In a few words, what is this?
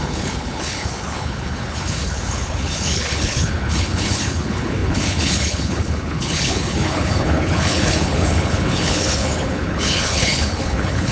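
freight train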